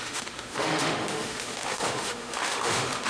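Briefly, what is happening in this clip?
Bakery workroom noise.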